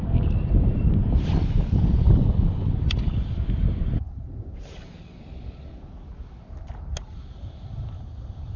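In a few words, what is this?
wind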